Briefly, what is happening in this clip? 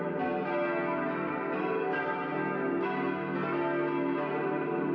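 A partial peal of four church bells, tuned D, E, F-sharp and B and cast in 1922 by Colbacchini of Trento and Cavadini of Verona, ringing together to call people to a church service. Their strikes overlap without a break.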